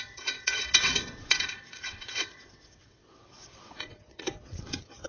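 Metal clinks and knocks with a short ringing tone as a homemade exhaust stack pipe is worked onto the generator's exhaust outlet. There is a quick run of clinks in the first couple of seconds, a quieter pause, then lighter taps near the end.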